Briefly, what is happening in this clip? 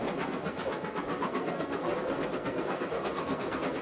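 A steam-hauled heritage train running along the line, heard from inside the coach: a steady clatter of wheels on the rails.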